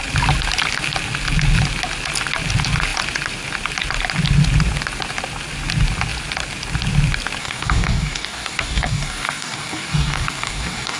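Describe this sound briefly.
Light rain: raindrops pattering on an umbrella overhead in many irregular sharp ticks, with soft low thumps underneath.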